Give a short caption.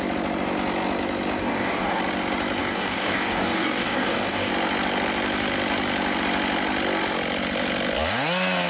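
Stihl MS 661 chainsaw on a Logosol chainsaw mill, ripping lengthwise through a black walnut log at full throttle with a steady high-pitched engine note.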